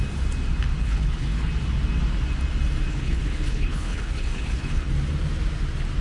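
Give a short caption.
Tram running along its track, heard from inside the car: a steady low rumble with scattered clicks.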